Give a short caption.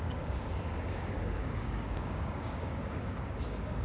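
City traffic on a downtown street, a steady low rumble.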